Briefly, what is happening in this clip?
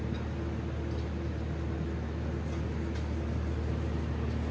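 A steady low electrical hum from the workshop runs throughout.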